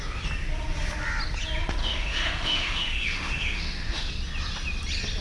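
Several birds chirping: many quick, high calls that slide downward, thickest about two to three seconds in, over a low steady outdoor rumble.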